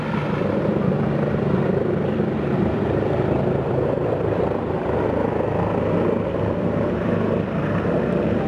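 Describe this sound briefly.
Helicopter hovering low overhead, its rotor and engine running steadily, with voices underneath.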